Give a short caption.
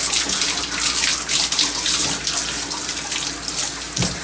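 Water streaming from a hand-held bath sprayer onto a wet German Shepherd's coat in a grooming tub, a steady hiss and splash with water running off into the tub.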